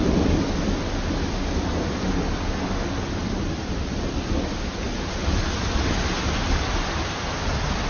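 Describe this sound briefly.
Thunderstorm: steady rain with rolling thunder.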